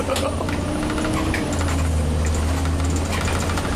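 Gillig transit bus under way, heard from inside: a steady low engine and drivetrain drone that grows louder from about two seconds in and eases near the end.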